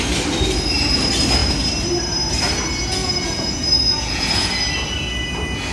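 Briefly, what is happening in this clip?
Enshu Railway 1000-series electric train braking to a stop at a platform. Its brakes squeal in thin high tones over the low rumble of the wheels.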